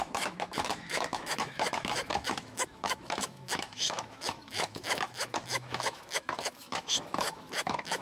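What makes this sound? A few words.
horse hooves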